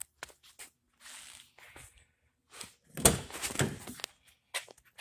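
A few light steps and small clicks, then the door of a 1994 Nissan Skyline R33 being unlatched and swung open about three seconds in, with a thunk that is the loudest sound.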